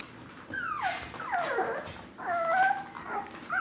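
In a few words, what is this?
puppy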